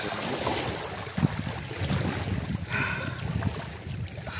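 Wind rumbling on the microphone over shallow sea water splashing around a person wading, with a brief sharp splash about one and a half seconds in.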